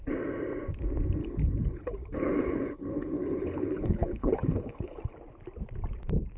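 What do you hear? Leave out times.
Underwater sound picked up by an action camera in its waterproof housing.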